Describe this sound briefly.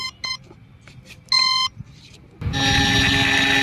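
Brushless motor ESC beeping as the battery is connected.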